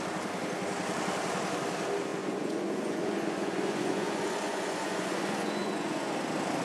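Steady city street traffic noise with the hum of engines running close by.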